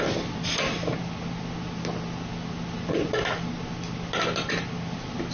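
Light clicks and scrapes from the metal tip of an indicator screwdriver touching the metal contacts and earth clip of a wall socket, a handful of times over a faint steady low hum.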